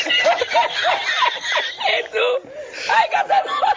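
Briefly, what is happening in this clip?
A man laughing hysterically.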